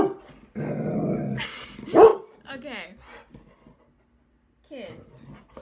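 Pet dog growling and giving short barks and yelps in a squabble with a cat. There is a rough growl about half a second in, and the loudest sharp cry comes about two seconds in.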